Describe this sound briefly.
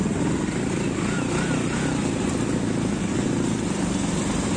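Motorcycle engine running steadily while riding through traffic, heard from the rider's seat, mixed with a constant rush of wind and road noise.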